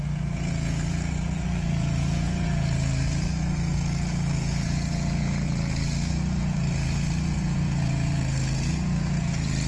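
Toro STX 26 stump grinder's gas engine running steadily while the machine drives and turns on its rubber tracks, its pitch swelling slightly now and then. The sound cuts off just before the end.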